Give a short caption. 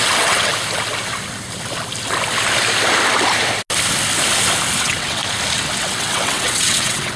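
Outdoor beach ambience: wind blowing on the microphone over small waves washing on the sand, in slow swells of noise.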